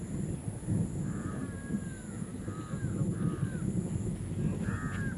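Crows cawing: a run of harsh caws starting about a second in, then two more near the end, over a low rumbling background and a steady high-pitched drone.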